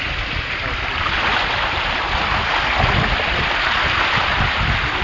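Water rushing and splashing along the hulls of a Strike 20 trimaran under sail, with wind buffeting the microphone. The sound cuts off suddenly near the end.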